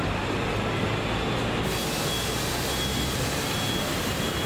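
Steady rumble aboard a Hong Kong double-decker tram, heard from the upper deck together with the surrounding street traffic. From about halfway, a faint high tone repeats in short dashes.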